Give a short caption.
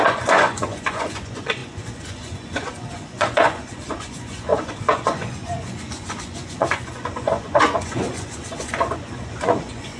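Metal starter-motor parts and hand tools clinking and knocking against a steel block in irregular taps, with a stretch of scraping late on.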